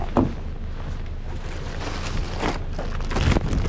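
Footsteps and handling knocks and rustles from carrying plastic grocery bags, coming at irregular moments over a steady low rumble.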